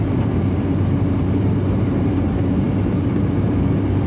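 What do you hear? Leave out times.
Small propeller aircraft's engine running steadily in flight, heard from on board: a loud, constant low drone with a steady hum.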